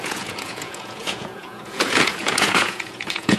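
Plastic zip bags crinkling and rustling in irregular strokes as a hand rummages through them, louder and busier in the second half.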